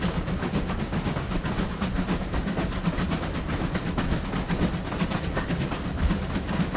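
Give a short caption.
GWR Collett Goods 0-6-0 steam locomotive running along the line, heard from on the engine itself: a steady low rumble with a continuous fine clatter of wheels on the rails and the working motion.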